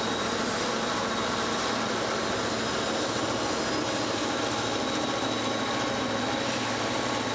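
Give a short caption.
Diesel locomotives of a passenger train passing close by on a curve: a loud, steady engine drone that holds level throughout, with the rumble of the consist on the rails.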